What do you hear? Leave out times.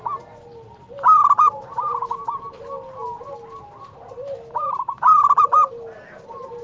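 Local zebra doves (perkutut) cooing in rapid, stuttering phrases.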